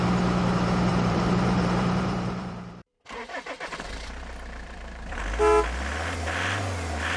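Truck engine sound with a steady hum that cuts off about two and a half seconds in. After a pause comes a low engine rumble that wavers in pitch, with a short, loud horn toot about five and a half seconds in.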